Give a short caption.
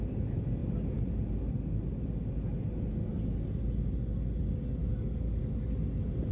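Steady cabin noise of a Boeing 737-800 during descent, heard from a window seat beside its CFM56-7B engine: a deep, even roar of engine and airflow with a faint steady hum above it.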